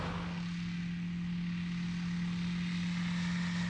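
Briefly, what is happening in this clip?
C-42 microlight's propeller engine running steadily while it warms up on the ground.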